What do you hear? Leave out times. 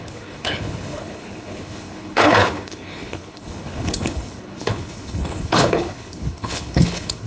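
Kitchen handling sounds: a few scattered knocks and clinks of dishes and utensils.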